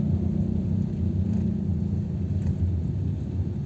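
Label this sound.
car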